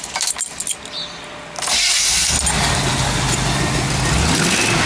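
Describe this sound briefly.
Keys jangling.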